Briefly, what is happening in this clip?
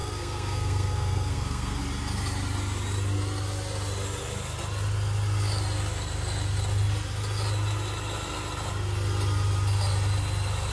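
Electric chainsaw running and cutting through brush, its motor pitch rising and falling with the load, swelling in about three long bursts.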